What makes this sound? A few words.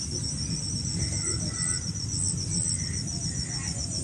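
insect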